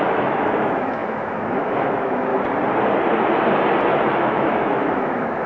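Snowstorm wind blowing as a steady, dense rushing noise, easing slightly about a second in before building again.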